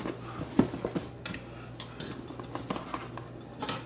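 Hands handling a cardboard box and picking at its end flap to open it: scattered taps, scrapes and clicks of cardboard, with a louder knock about half a second in and another near the end.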